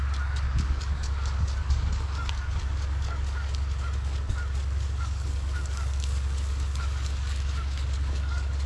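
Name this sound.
bird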